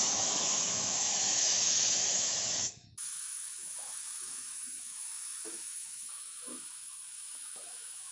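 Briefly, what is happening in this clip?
Air-powered paint spray gun hissing steadily as it sprays paint.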